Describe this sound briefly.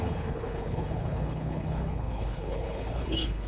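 Road traffic with engines rumbling and car horns honking several times, over people's voices talking.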